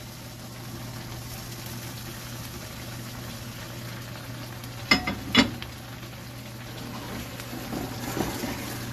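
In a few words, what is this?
frying pan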